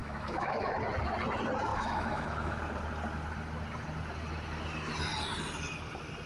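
Street traffic: a motor vehicle passes close by, louder about a second or two in, over a steady low engine hum, with a short falling high whine around four and a half seconds in.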